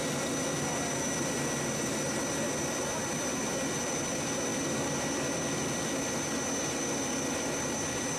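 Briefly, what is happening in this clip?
4YL-5 combine harvester's 160-horsepower Yuchai diesel engine and threshing and unloading gear running steadily at working speed while it unloads sorghum grain. The result is a loud, unbroken mechanical drone with a steady high whine over it.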